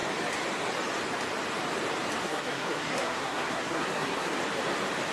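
Muddy river in flood rushing past with a steady roar of water.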